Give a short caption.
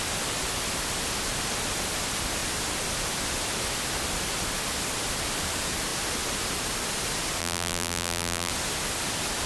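Pink noise test signal: a steady, unchanging hiss with all frequencies mixed together.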